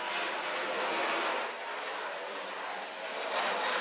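Jet engines of a Boeing 737 climbing out after takeoff: a steady, loud rushing roar that dips a little in strength midway and swells again near the end.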